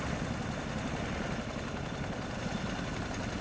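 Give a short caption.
Boeing CH-47F Chinook's tandem rotors turning at speed on the ground: a steady, rapid chop of blade beats over the aircraft's turboshaft engines.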